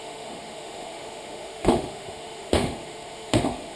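Three heavy thumps, a little under a second apart, from a man stepping down hard on a tractor tire's sidewall to break its bead.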